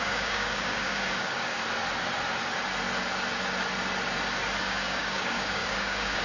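2004 Honda Civic's 1.7-litre four-cylinder engine idling with a steady hiss. It idles poorly with very negative fuel trims, which the mechanic puts down to an EGR valve stuck open.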